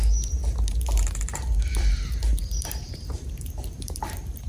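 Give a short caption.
Irregular crackles and clicks of dry leaf litter being stepped on or disturbed, over a steady low rumble of wind on the microphone.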